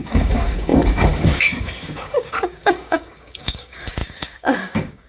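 Excited dogs, a malamute and a husky, whining and whimpering in several short cries, with thumping and scuffling as they move about. The whining comes from their excitement before going out.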